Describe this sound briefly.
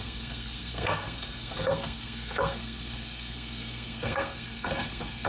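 A chef's knife chopping an onion on a wooden cutting board: about a dozen sharp, unevenly spaced knocks. Under them, a steady sizzle of ground chorizo frying in a hot pot.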